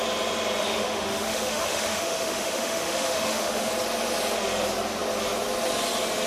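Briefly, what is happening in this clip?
JCB 140 excavator's diesel engine running steadily under working load, with a constant hydraulic pump whine, heard from inside the operator's cab as the boom and bucket work.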